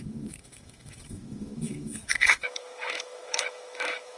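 Small glass crystal chips rattling softly as they are shaken from a little bottle into a silicone mould, then one sharp click about two and a half seconds in. After it, a faint steady hum runs under light taps about twice a second.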